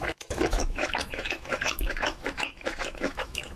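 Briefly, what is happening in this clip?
Close-miked chewing and biting of someone eating potato and sausage dry pot with rice, the wet mouth noises going on steadily with a few short pauses.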